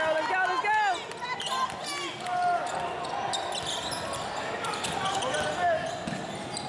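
A basketball being dribbled on a hardwood gym floor, with short sneaker squeaks from players moving on the court and voices calling out.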